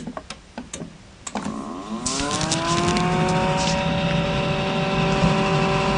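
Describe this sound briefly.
LG WD-14370FD direct-drive washing machine starting a spin. Irregular clicking comes first.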